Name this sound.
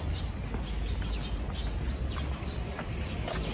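footsteps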